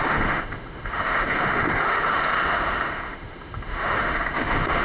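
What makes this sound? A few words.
skis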